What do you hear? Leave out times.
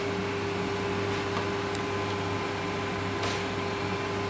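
Steady mechanical hum of commercial kitchen equipment, with a few steady tones in it. A few light clicks of a spoon against china bowls and a steel tray as curry is dished up.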